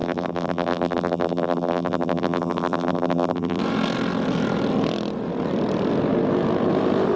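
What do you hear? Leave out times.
Racing go-kart engines buzzing continuously, their pitch rising and falling over and over as the karts accelerate down the straights and back off into the corners.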